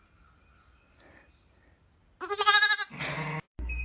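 A baby goat bleats once, a loud quavering bleat about two seconds in that lasts about half a second. Near the end a steady low hum with short high beeps begins.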